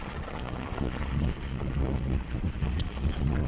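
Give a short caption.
Mountain bike riding a rough dirt forest trail: tyre rumble and rattle from the bike, with wind buffeting the handlebar-mounted microphone.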